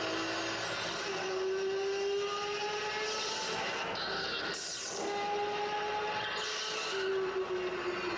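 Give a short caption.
Sports-car engine accelerating hard on a film soundtrack played over a hall's loudspeakers, its pitch climbing and dropping back again several times as it shifts up through the gears, with tyre noise underneath.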